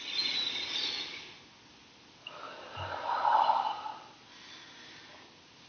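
A woman's faint breathing: two audible breaths, paced to her yoga movement. The first, in the first second or so, is higher and hissier; the second, about three seconds in, is lower and fuller.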